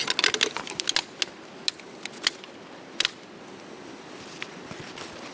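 Shock-corded aluminium poles of a small packable camping chair clicking and knocking together as the frame is pulled from its sack and unfolded: a quick run of sharp clicks over the first three seconds, the loudest a double click about three seconds in, then only faint handling noise.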